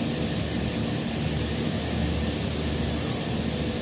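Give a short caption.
Steady hissing noise.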